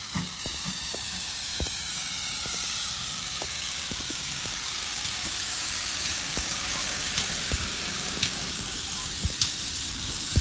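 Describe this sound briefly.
Steam locomotive No. 7812, a GWR Manor-class 4-6-0, hissing steam as it draws in along the platform. The hiss grows steadily louder and sweeps in tone as the engine nears, with scattered sharp clicks.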